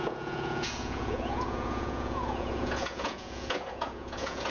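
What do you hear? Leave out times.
Frozen-fish cutting machine running, with a steady mechanical hum, held whining tones and a few sliding whines.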